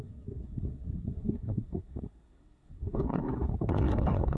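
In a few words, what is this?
wind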